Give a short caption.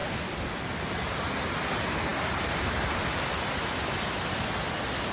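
Ocean surf breaking and washing on the rocks below, mixed with wind buffeting the microphone. It is a steady rushing noise with no breaks.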